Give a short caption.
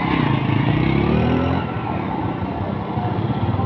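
Traffic.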